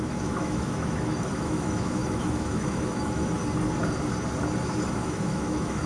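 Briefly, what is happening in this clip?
Steady background hum and rush of a running machine, with a few faint steady tones in it and no distinct knocks or clicks.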